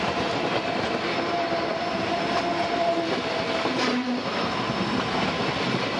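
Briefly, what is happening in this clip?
SBB ICN (RABDe 500) tilting electric trainset running past, its electric drive giving steady whining tones over the rumble of wheels on the rails. The whine changes pitch abruptly a few times.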